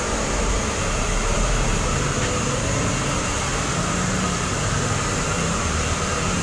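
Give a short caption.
Steady fan noise with a low rumble underneath, unbroken throughout.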